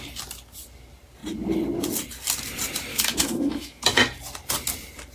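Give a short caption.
Crinkling and rustling of a plastic cello card-pack wrapper handled by gloved hands, in irregular bursts with sharp crackles.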